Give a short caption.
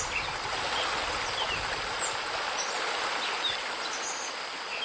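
Flowing water rushing steadily, with birds chirping in many short calls.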